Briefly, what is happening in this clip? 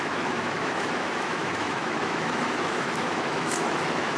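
Steady, even rushing background noise, with a few faint short ticks.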